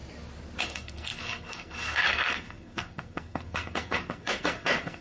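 Plastic knife cutting and scraping through kinetic sand in a tray: a run of short scrapes and clicks, one longer scrape about two seconds in, coming quicker over the last two seconds.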